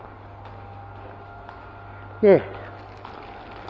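Steady low background hum with a few faint ticks. A man says one short "yeah" about two and a half seconds in.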